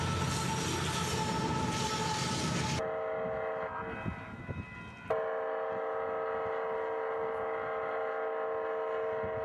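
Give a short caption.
Freight cars rolling past on the rails with a thin steady whine.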